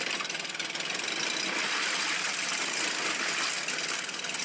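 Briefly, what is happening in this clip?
Honda BF6 four-stroke 6 hp outboard motor running steadily with its leg in a barrel of water.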